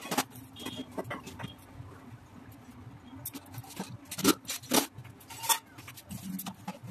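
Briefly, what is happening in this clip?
Metal cookware being handled at a gas stove: pots, lids and utensils knocking and scraping, with a few sharp clanks now and then over a low steady hum.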